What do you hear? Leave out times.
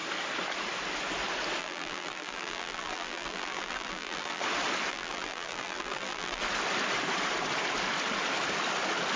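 Small creek cascading over rocks in shallow riffles.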